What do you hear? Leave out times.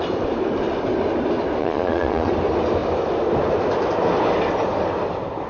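Train running on the line: a steady rumble of wheels on rails with a few faint clicks.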